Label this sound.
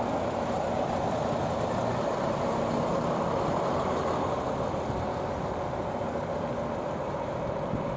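bus engine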